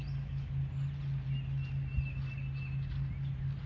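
Outdoor ambience: a steady low hum with a low rumble of wind on the microphone, and faint bird chirps above it.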